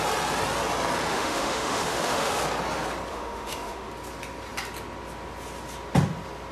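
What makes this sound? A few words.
torch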